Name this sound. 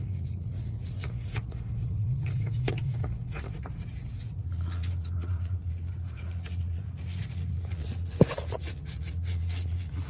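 hand tools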